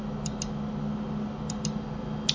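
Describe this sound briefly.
Scattered clicks of a computer mouse and keyboard keys, some in quick pairs, over a low steady hum.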